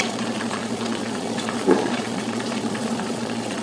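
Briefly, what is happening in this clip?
Chicken wings deep-frying in a pot of hot oil: a steady crackling sizzle, with a few short light clicks.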